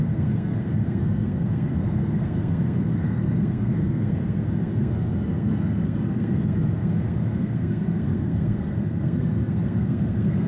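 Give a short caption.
Cabin noise of a Boeing 737-800 airliner on final approach: jet engines running and air rushing past, heard steadily.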